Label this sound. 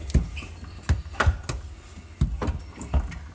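transmission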